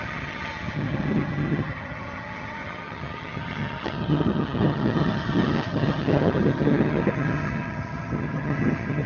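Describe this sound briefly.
A V-plow truck's engine running hard as it works through the drifts, its pitch rising and falling a little.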